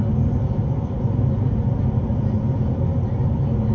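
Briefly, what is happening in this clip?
Laboratory fume hood's exhaust fan and rushing airflow running: a steady drone with a low hum.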